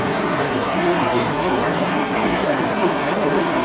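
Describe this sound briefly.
1941 Axelson 14x30 gearhead engine lathe running: a steady mechanical drone with a few faint steady tones.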